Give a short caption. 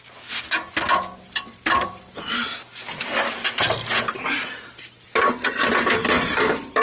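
Ratchet wrench clicking in irregular runs against the rusted exhaust clamp nut under the car, with metal scraping and knocking.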